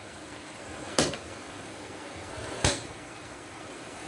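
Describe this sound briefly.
Sledgehammer blows on red-hot breaker-chisel steel on an anvil, hand forging.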